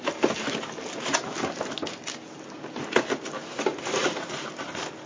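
Cardboard box and plastic packaging handled and pulled open by hand: irregular rustling, crinkling and small clicks and knocks.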